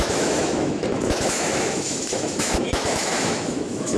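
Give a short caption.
Fireworks going off in a dense, continuous barrage of rapid bangs and crackling.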